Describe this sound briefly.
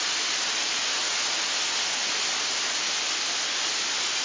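Spark-gap Tesla coil, run from a 60 mA 12 kV neon sign transformer, firing at full power: a loud, steady rasping buzz of the spark gap and crackling arcs off the toroid.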